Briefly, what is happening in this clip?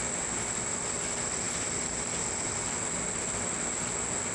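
Insect chorus of crickets or katydids: a continuous high-pitched drone that holds steady throughout, over a steady background hiss.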